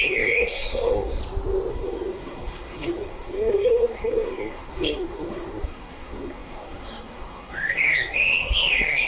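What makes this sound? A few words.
blackbird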